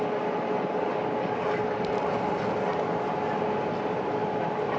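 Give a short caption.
Heavy construction machinery running together: several hydraulic excavators working at once, a steady mechanical din with a constant whine held at one pitch and a few faint knocks.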